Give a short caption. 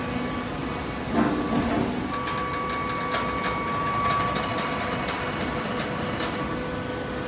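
Horizontal automatic hydraulic baler running: a steady machine hum with several held tones.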